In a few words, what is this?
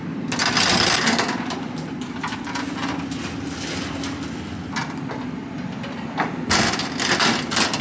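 locker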